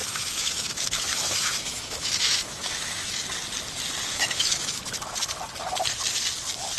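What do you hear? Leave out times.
Pressure-washer spray hissing and spattering against a V8 engine block.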